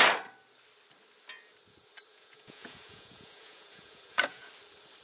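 Cleaver chopping through yellowtail head and bones on a wooden cutting board: one hard chop just after the start, then three lighter knocks spread through the rest. A faint steady hum runs underneath.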